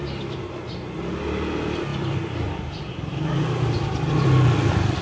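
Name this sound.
motor scooter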